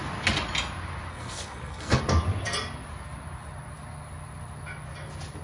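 Metal knocks and clicks from beef ribs being laid on a barrel smoker's cooking grate, with a louder clunk about two seconds in.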